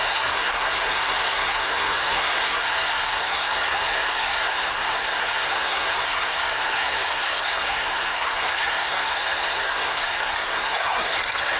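Steady engine and airflow noise in the cockpit of a Cessna 140A during a touch-and-go landing, with one brief squeal about two thirds of the way through.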